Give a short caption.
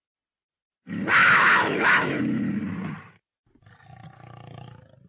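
Leopard calling.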